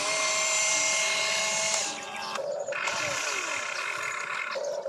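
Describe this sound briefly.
Electric motor whine of a radio-controlled excavator as it raises and swings its loaded bucket.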